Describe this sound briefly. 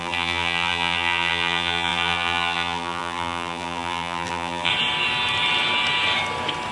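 An HO scale model diesel locomotive's sound system blows its horn in a long, long, short, long pattern, the grade-crossing signal. A steady hum from the locomotive runs underneath.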